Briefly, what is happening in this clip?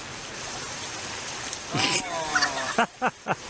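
Steady rush of a shallow creek running over rocks.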